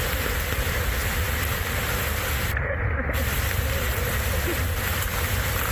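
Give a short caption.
Steady roar of heavy rushing water from a monsoon-swollen waterfall, loud and unbroken with a deep rumble underneath.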